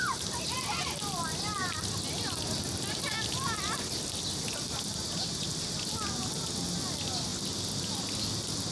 Children and the sound of running water
Sony Hi-MD MZ-RH1+AKG c1000
23 June, 14:23